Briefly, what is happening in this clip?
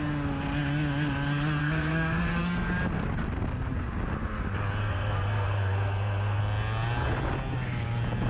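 IAME X30 125cc single-cylinder two-stroke kart engine at racing speed, heard from the driver's seat. Its pitch climbs as the kart accelerates down the straights and drops each time it slows for a corner, several times over.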